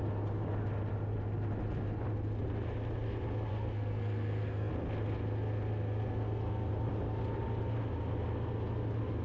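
A steady, loud engine drone with a strong low hum that does not change.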